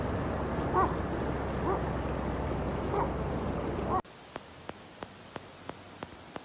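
Muddy floodwater rushing over a road and field as a steady loud noise, with a few faint short animal calls. About four seconds in it cuts off suddenly to a quiet hiss with regular clicks, about three a second.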